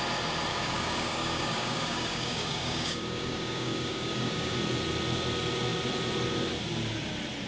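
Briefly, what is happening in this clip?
Belt grinder with a coarse 36-grit belt grinding a hardened, heat-treated steel knife blade: a steady grinding hiss of abrasive on steel over the hum of the motor and belt.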